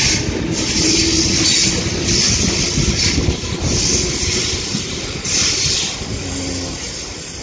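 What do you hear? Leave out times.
Sydney Trains electric suburban train pulling out of the platform: its traction motors whine, rising in pitch as it gathers speed.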